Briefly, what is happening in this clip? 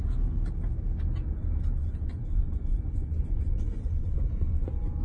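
Car driving on a gravel road, heard from inside: a steady low rumble of tyres and road with scattered small clicks throughout.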